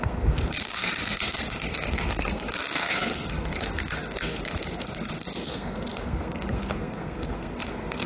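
Clear plastic film wrapping on a small cup of colourful chocolate candies being torn and crinkled open by hand, loudest from about half a second in to halfway, then lighter scattered crinkles.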